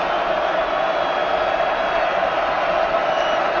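Football stadium crowd, a steady wash of many voices with no single sound standing out.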